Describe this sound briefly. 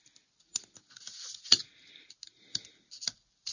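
Sharp, separate clicks and light scraping of small metal and plastic parts being handled: a tiny screw.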